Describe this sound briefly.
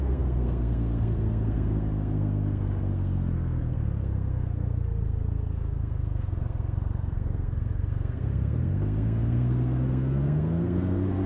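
Can-Am Ryker 900's three-cylinder engine under way.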